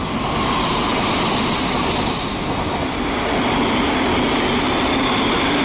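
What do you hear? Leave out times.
Odakyu 1000 and 3000 series electric commuter train passing through a station at speed without stopping.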